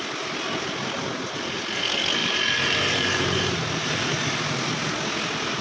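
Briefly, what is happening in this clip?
Steady street traffic noise.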